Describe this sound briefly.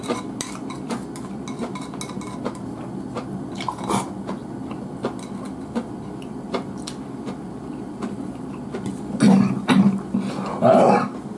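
Chopsticks clicking and scraping against a rice bowl as rice is scooped up and eaten, in many small irregular ticks.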